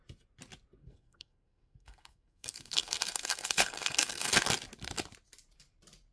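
Foil wrapper of a 2022-23 Optic basketball card pack being torn open and crinkled by hand: a dense crackling tear starting nearly two and a half seconds in and lasting about two and a half seconds. A few light clicks of cards being handled come before and after it.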